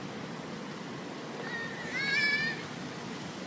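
A single high-pitched, slightly wavering animal call about a second long, a little past halfway through, over steady outdoor background hiss.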